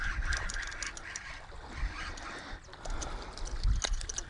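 Wind buffeting the microphone, with short splashes and clicks as a hooked gafftopsail catfish is reeled in and dragged through the shallows onto the sand.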